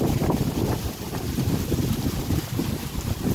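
Wind buffeting the microphone in uneven gusts, a low rumbling rush that surges and dips.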